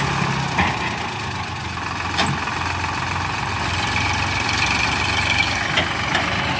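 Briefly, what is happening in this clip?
Sonalika DI 50 tractor's diesel engine running steadily.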